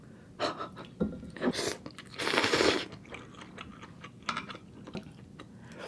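Close-miked eating of ramen noodles in spicy soup: a series of slurps and chewing sounds, the loudest slurp lasting under a second about halfway through.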